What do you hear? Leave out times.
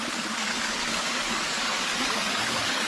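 Small forest waterfall: a thin stream of water trickling and splashing down a rocky gully in a steady rush, growing slightly louder.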